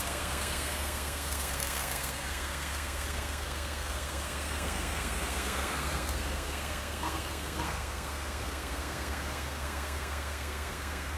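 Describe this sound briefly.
City street traffic: a steady low rumble of passing vehicles.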